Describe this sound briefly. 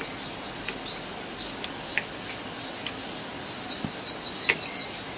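A bird singing faintly.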